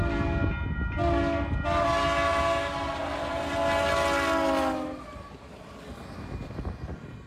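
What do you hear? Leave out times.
Grade-crossing bell ringing steadily over the low rumble of a passing train on the rails.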